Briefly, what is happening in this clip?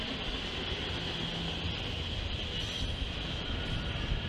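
Double-stack container and trailer cars of an intermodal freight train rolling past, a steady rumble of wheels on rail.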